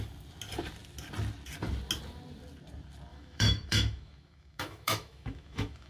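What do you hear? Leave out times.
A utensil knocking and scraping in a rice cooker's pot as the cooked rice is stirred: a fast run of short clatters.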